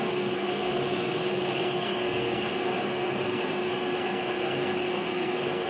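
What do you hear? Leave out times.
Large engine lathe running steadily as it turns a heavy steel roller blank under the cutting tool.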